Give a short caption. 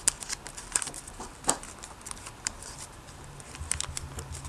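Origami paper crinkling, with irregular small clicks and crackles as fingers crease and squash-fold it.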